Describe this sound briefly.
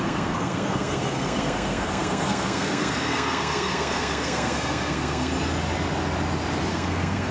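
Hybrid-electric city bus passing close by, its engine running over steady street traffic noise. Faint whines rise and fall in pitch.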